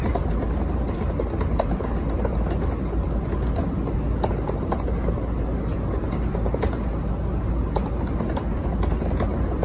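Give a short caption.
Typing on a laptop keyboard: irregular light key clicks over a steady low room hum.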